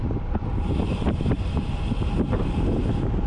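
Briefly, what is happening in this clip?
Wind buffeting the camera microphone on a fast road-bike descent.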